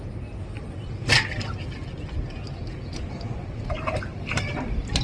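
A hooked tilapia splashing at the water's surface near the bank: one loud sharp splash about a second in, then a run of smaller splashes near the end.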